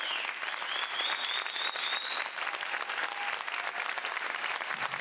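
An auditorium audience applauding with dense, steady clapping. For about two seconds near the start, a high, wavering, whistle-like tone rises over it.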